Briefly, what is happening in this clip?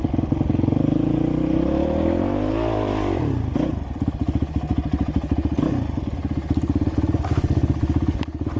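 Dirt bike engine heard from on board while riding a trail.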